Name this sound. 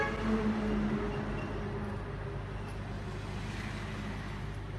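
vehicle horn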